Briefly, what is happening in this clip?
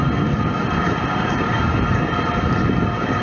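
F-35's Pratt & Whitney F135 jet engine running on the ground: a steady high whine over a rushing hiss.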